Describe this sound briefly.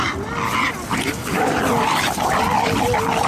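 Bull terrier and American Staffordshire terrier growling while tugging on a rope toy in a play tug-of-war.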